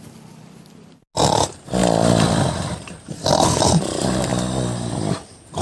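A person snoring: rattling snores on the breaths, coming in loud bursts roughly every two seconds, after a quiet first second.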